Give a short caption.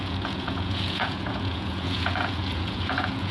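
Hands mixing and rubbing kimchi chili paste into cabbage: irregular short wet squelches and scrapes, over a steady low hum.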